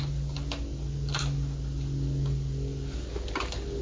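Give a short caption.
Scattered small clicks and taps of hands working on a TV's ribbon-cable connectors and tools, over a steady low hum.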